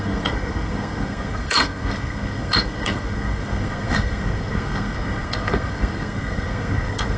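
A few small, sharp clicks and taps, the loudest about one and a half seconds in, as a Core 2 Duo laptop processor is handled and fitted at the CPU socket of a Mid 2007 iMac logic board.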